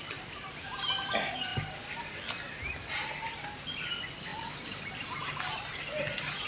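Outdoor ambience dominated by insects: a steady high drone, with short trills repeating every second or so, a few bird chirps and a few faint knocks. Near the end, cloth brushes against the microphone in a brief loud rustle.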